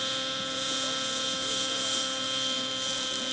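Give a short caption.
T-REX 700 nitro RC helicopter's two-stroke glow engine and rotors running at a steady high head speed while hovering low over the ground.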